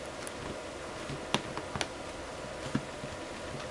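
A few faint, sharp clicks and taps, spaced irregularly, from a small hand tool and fingertips working along the edge of an LCD panel's frame, pressing an LED backlight strip into place.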